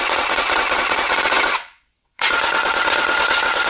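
Worx Slammer cordless hammer drill running in hammer mode with a rapid, even hammering rattle that sounds a lot more like a rotary hammer than a normal hammer drill. It stops about two seconds in, then runs again until near the end.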